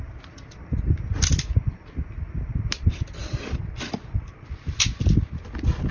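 Cardboard shipping box being handled and opened: irregular thumps and scrapes of the cardboard, with a box cutter slitting the packing tape along the seam and the flaps pulled apart.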